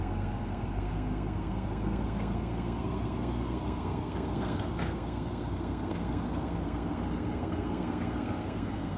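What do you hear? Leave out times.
JCB 3DX backhoe loader's diesel engine running under load, its pitch rising and falling repeatedly as the machine works its front bucket into a heap of earth and rubble. A few short sharp knocks sound over it.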